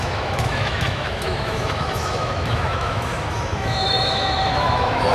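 A basketball bouncing on a hardwood gym floor, with voices talking in the large, echoing hall.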